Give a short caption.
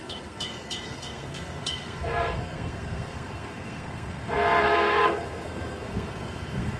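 Air horn of an approaching Amtrak P42DC locomotive sounding in the distance.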